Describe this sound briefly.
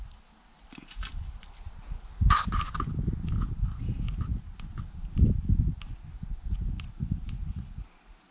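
A cricket chirping steadily in a high, evenly pulsed note.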